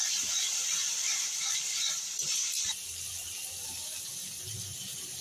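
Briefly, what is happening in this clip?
Sliced onions and tomato pieces sizzling in oil in a metal karai while a spatula stirs them, scraping against the pan.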